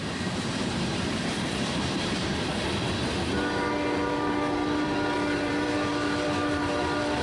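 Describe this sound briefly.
A freight locomotive's air horn blows a chord in long blasts broken by short gaps, in a long, long, short, long pattern: the grade-crossing signal. Its pitch sags slightly as the locomotive passes.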